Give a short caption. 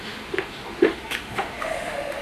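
Close-up mouth sounds of eating with the hands: irregular chewing, lip smacks and clicks.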